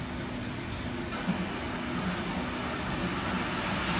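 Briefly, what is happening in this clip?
Sydney Trains double-deck electric train passing along the platform.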